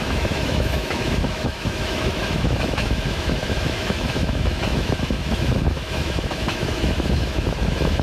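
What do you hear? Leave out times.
Passenger train carriage running at speed, heard through an open window: a steady rumble of wheels on the rails.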